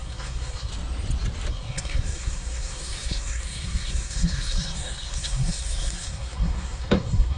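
Hands working an electrical connector on a Cummins ISX engine wiring harness: scattered light clicks and rattles of plastic and metal, with one sharp click about seven seconds in.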